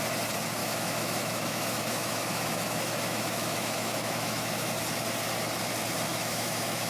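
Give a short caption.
New Holland 3550 AL combine harvester, with its six-cylinder Iveco/Fiat diesel, running steadily under load while threshing barley.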